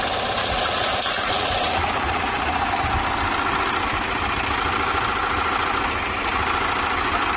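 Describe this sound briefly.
A motor vehicle's engine running steadily.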